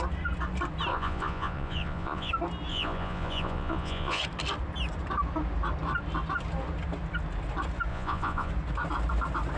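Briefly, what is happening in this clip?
A flock of chickens clucking continually while feeding.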